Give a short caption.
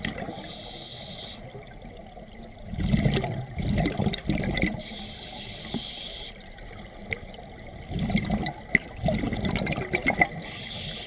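Scuba diver breathing underwater through a regulator.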